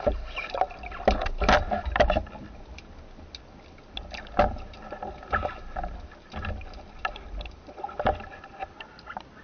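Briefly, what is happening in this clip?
Underwater sound from a camera mounted on a speargun.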